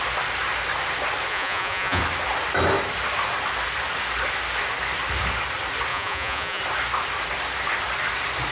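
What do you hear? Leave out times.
Food sizzling as it fries in a wok over a gas burner, a steady hiss, with about three sharp clacks of a metal spatula striking the wok.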